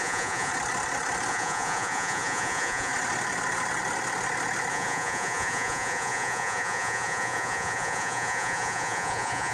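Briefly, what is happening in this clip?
Güldner G 35S tractor's 2.3-litre three-cylinder diesel engine (Güldner 3L79) idling steadily.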